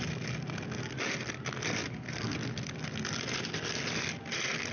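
Plastic clipper guide combs being handled and taken out: soft rustling with several light knocks and clicks.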